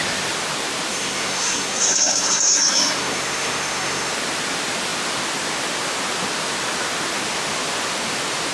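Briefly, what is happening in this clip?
A steady, even hiss that holds one level throughout.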